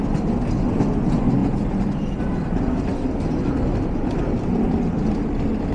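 Steady low rumble of a large indoor hall, with faint footsteps ticking through it.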